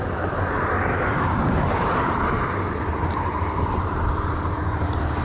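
Road traffic passing on the bridge: a steady rush of car tyres and engines that swells about two seconds in.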